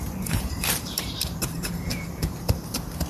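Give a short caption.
Small hand trowel scraping and tapping in garden soil, a long run of short scrapes and clicks.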